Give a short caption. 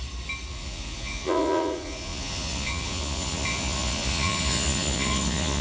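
BNSF diesel locomotives rumbling past close by.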